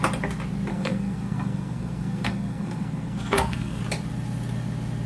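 Stylus of a 1949 Admiral 6F11-N radio-phonograph set down on a record and riding the lead-in groove: scattered surface clicks and pops, a cluster at first and a louder one about three and a half seconds in, over a steady low hum from the set. The owner blames that buzz on an electrical noise source in his basement.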